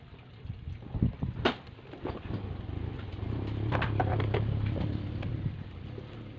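Adhesive tape and chipboard being handled on a table: a couple of sharp taps about one and a half seconds in, then scissors snipping the tape amid rasping and rustling about halfway through.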